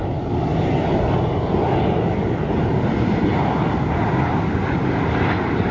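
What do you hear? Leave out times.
Jet noise from an Aermacchi MB-339 jet trainer's turbojet as it flies overhead: a steady, loud rumble.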